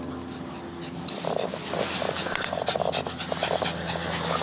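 A dog panting close to the microphone, quick short breaths starting about a second in. About halfway through there are two sharp clicks in quick succession, the loudest sounds.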